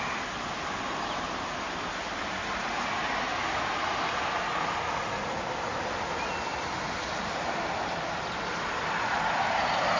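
Steady hiss of road traffic from passing cars, swelling about nine seconds in as a vehicle passes closer, with a few faint high chirps.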